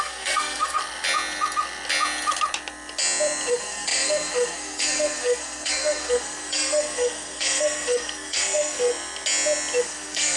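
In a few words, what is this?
cuckoo clock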